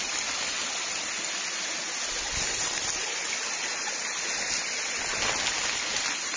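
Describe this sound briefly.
Mountain stream running over rocks.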